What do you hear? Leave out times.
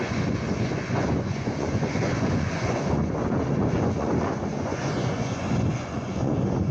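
Boeing 737-800's CFM56-7B jet engines running at low taxi thrust as the airliner lines up and rolls past, a steady broad rush with a faint high whine over it.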